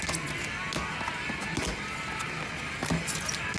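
Rigid plastic card top loaders being handled and set down on a table: a string of light clicks and taps, the sharpest about three and a half seconds in.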